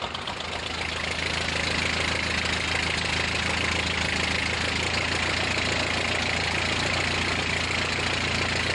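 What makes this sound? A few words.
aircraft engine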